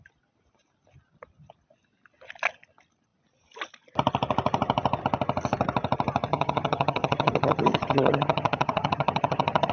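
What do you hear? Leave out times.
A few light knocks and handling clicks.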